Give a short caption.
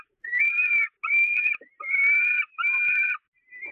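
Peregrine falcon chicks begging for food.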